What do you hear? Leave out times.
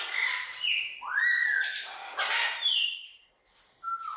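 Goffin's cockatoo calling: a busy string of short squawks and chirpy notes that slide up and down in pitch, with brief pauses between bursts.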